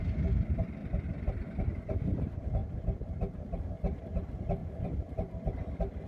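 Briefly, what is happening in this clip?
Steam engines running with a steady, rhythmic exhaust chuff: a 10 hp Marshall and Sons portable steam engine and a small vertical steam engine.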